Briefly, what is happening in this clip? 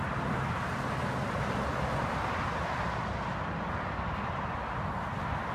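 Steady noise of motorway traffic mixed with the jet engines of an Avro Vulcan bomber flying over, its four Rolls-Royce Olympus engines partly masked by the traffic.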